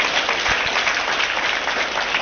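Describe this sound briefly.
A crowd of schoolchildren applauding.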